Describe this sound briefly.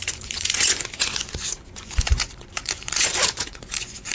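Trading-card pack wrappers crinkling and tearing as packs are ripped open by hand, with cards being handled, in irregular bursts.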